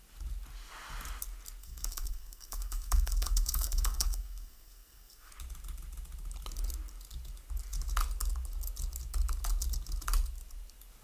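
Computer keyboard typing in bursts of keystrokes, with a short pause about four and a half seconds in.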